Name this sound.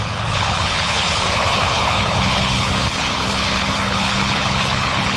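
aircraft engine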